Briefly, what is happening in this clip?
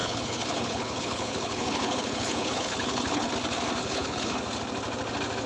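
Homemade circular sawmill running steadily under power, its blade sawing a hard, dry acacia log.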